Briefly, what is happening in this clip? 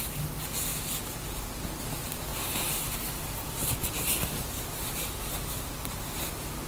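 Metal knitting needles working yarn.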